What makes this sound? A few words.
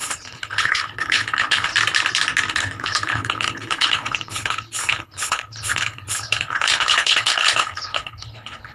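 spray can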